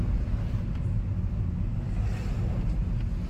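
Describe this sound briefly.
Steady low engine and road drone heard from inside the cab of a moving vehicle.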